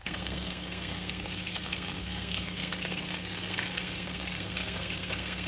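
Breaded fish shallow-frying in hot oil in a frying pan: steady, dense sizzling and crackling that starts abruptly just after the beginning, with a low steady hum underneath.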